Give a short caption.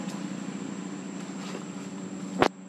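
Outdoor background of a steady low engine-like hum and a thin, high insect buzz.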